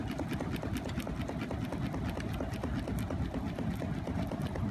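A hand-held fan flapped quickly at a wood fire, about six quick flaps a second, to blow air into the flames, with the fire crackling.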